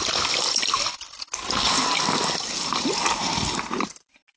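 Water splashing and sloshing as a hooked fish thrashes in shallow water at the bank, with scattered clicks and knocks; the sound cuts off suddenly about three and a half seconds in.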